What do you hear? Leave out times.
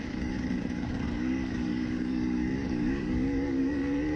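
Dirt bike engine heard up close from onboard, running hard through sand, its revs rising and falling again and again as the throttle is worked.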